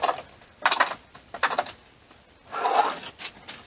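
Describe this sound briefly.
Hand screwdriver backing screws out of the spoilboard on a 3018 Pro CNC's aluminium table.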